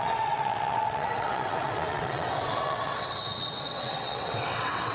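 Basketball shoes squeaking on a hardwood gym floor during play, with a higher squeal about three seconds in, over the general din of the gym.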